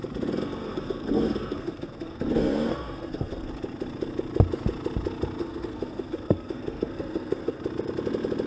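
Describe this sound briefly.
Dirt bike engine running at low speed through a rocky creek bed, with several short bursts of throttle where the engine pitch rises and falls.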